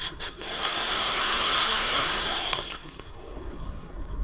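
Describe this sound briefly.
A long draw on a dual-coil rebuildable dripping tank atomizer, fired at about 100 watts: a few soft clicks.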